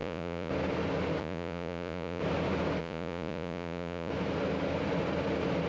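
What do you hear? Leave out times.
Kubota SVL compact track loader's diesel engine running steadily with a constant hum as it works a grapple.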